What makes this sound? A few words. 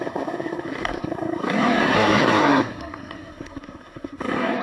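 dirt bike engine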